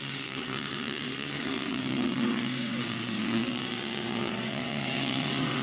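Pulling tractor's engine running hard at a steady pitch under heavy load as it drags the weight-transfer sled, getting a little louder near the end as it comes closer.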